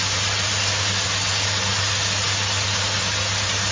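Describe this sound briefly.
Chicken pieces sizzling in a hot wok with garlic, onion and ginger, a steady even hiss over a low hum.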